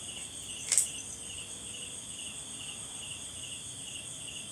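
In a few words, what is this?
rattle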